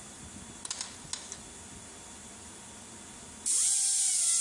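A few light clicks of handling, then about three and a half seconds in a small air-powered grinder starts with a loud hiss of air and a steady whine that wavers slightly as it is pressed onto the tractor pump housing's gasket surface.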